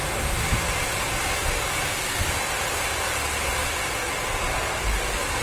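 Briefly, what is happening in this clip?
Handheld hair dryer blowing steadily, a constant rushing noise with a faint whine, broken only by a few small knocks.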